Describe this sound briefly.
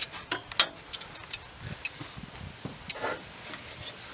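Metal wrench clicking and clinking on the screw of a worm-drive hose clamp as the clamp on a lower radiator hose is worked loose.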